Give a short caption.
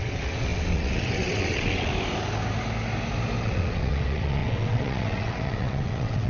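Diesel engines of a bus and a heavy lorry close by, pulling away over a level crossing.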